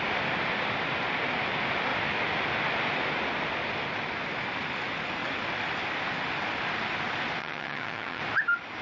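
Heavy rain falling steadily, with water pouring off a roof edge. About eight and a half seconds in comes one brief, loud high chirp, and the sound drops out for a moment before the rain resumes.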